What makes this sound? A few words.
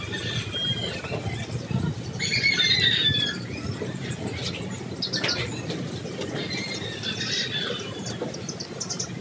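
bird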